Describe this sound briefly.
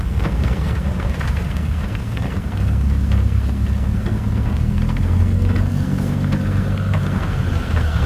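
Rain pattering on a car's roof and windows, heard from inside the moving car, over a steady low rumble of engine and road noise.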